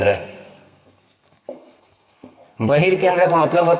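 A man speaking for the first second and again from about three seconds in, with faint marker strokes on a whiteboard in the quiet gap between.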